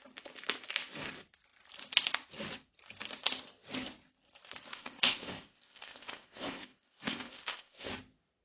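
Hands squeezing and kneading bead-studded crunchy slime, each squeeze giving a crackling crunch: about a dozen squeezes in a row, one every half second or so, stopping shortly before the end.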